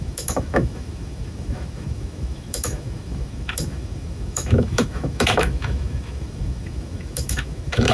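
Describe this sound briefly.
Typing on a computer keyboard: irregular key clicks in short runs with pauses between.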